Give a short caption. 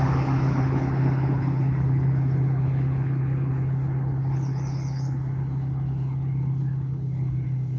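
A steady low engine drone from a motor out of sight.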